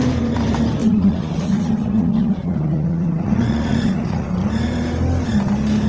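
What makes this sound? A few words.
bus engine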